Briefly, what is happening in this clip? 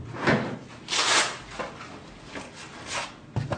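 Handling noises as a screwdriver bit kit is fetched: several short scraping and rustling sounds.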